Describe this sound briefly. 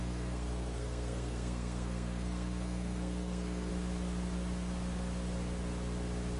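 Steady electrical mains hum with a layer of hiss; no other sound.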